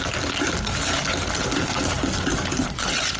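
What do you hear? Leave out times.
Wire balloon whisk beating a thick butter-and-egg batter in a glass bowl: fast rhythmic clicking and scraping of the wires against the glass.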